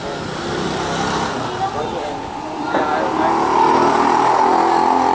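A motor vehicle's engine drawing closer, growing louder from about two and a half seconds in and loudest near the end.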